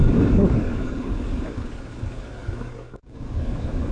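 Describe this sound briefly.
Wind rumbling on a handlebar-mounted action camera's microphone, mixed with tyre and trail noise from a mountain bike riding dirt singletrack.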